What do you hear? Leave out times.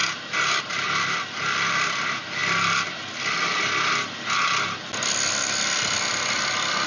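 Wood being worked on a wood lathe: a hand tool rasping against the spinning workpiece in short repeated strokes with brief breaks between them.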